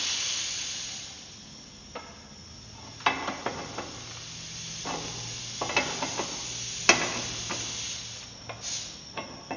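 Compressed air hissing out past the lid seal of a pressurized Harbor Freight paint pressure pot: the lid is leaking. The hiss dies down about one and a half seconds in and comes back a few seconds later, with several sharp metallic clicks and knocks as a wrench tightens the lid's wing bolts.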